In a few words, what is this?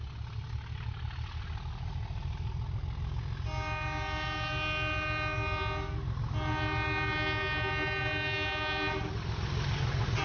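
diesel locomotive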